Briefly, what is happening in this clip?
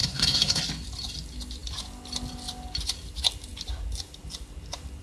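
Bearded dragon biting and chewing lettuce leaves: faint crisp crunching and tearing.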